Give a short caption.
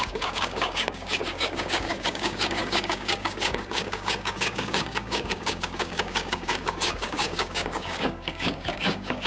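Metal bench hand plane shaving a laminated pallet-wood paddle blank in rapid repeated strokes, each stroke a short scrape of the blade lifting a shaving.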